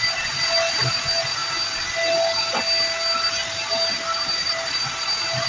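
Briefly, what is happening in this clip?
Corded stick vacuum cleaner running, its motor giving a steady high whine over a rushing hiss, with a few soft knocks as the head is moved about the floor.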